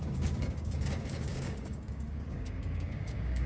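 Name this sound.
pickup truck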